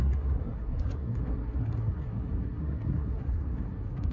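Road noise inside a car's cabin at highway speed: a steady low rumble of tyres and engine, louder for a moment at the start, with a few faint ticks and rattles.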